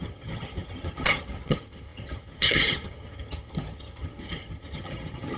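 A person's short, sharp breaths: a quick one about half a second in, a longer one about two and a half seconds in, and another near the end, over a low steady room hum.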